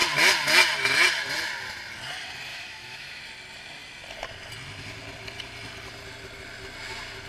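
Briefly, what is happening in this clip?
Two-stroke snowmobile engine revved in a string of quick throttle blips.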